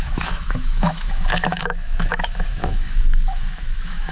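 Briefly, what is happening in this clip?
Water sloshing and gurgling around an action camera held in or under shallow seawater, heard muffled, with a constant low rumble.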